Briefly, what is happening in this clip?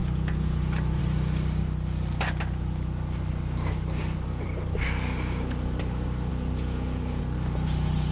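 Hand wire brush scrubbing rust and brake dust off a truck's bare front wheel hub and steering knuckle: a continuous scratchy rubbing, over a steady low machine hum.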